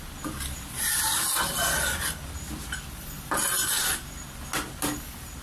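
Metal ladle scraping and stirring through chicken curry in a metal wok, in two longer scrapes, followed by two short knocks of the ladle against the pan.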